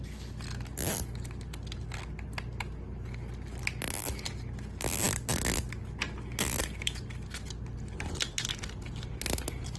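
Nylon zip tie being pulled tight around a tractor wire harness, heard as about six short ratcheting zips spread over several seconds.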